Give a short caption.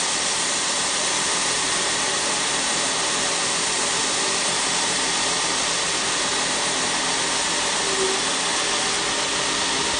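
Long horizontal belt sander running steadily with an even hiss, while a lump of old dried silicone is pressed against the moving abrasive belt to clean clogged dust out of it.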